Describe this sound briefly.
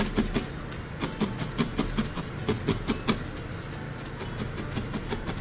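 Felting needle stabbing quickly and repeatedly through wool into a bristle brush felting mat, a fast run of short crunchy pokes.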